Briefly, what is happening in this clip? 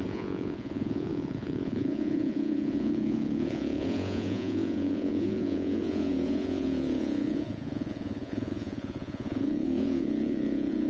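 KTM 500 EXC-F dirt bike's single-cylinder four-stroke engine running under way. Its note rises and falls over and over as the throttle opens and closes.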